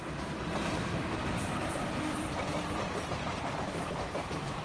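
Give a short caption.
Passenger express hauled by a WAP4 electric locomotive passing close by on the next track.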